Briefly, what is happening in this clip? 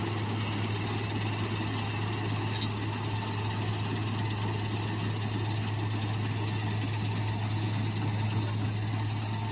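New Holland 3790 combine harvester running as it cuts wheat: a steady low hum with machinery noise, growing slowly louder as the machine comes closer.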